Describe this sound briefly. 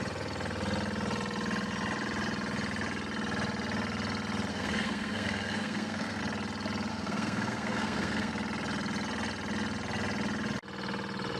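A fishing boat's engine running steadily.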